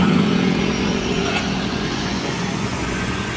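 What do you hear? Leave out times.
Street traffic with a vehicle engine running close by, its pitch swelling a few times as it pulls away.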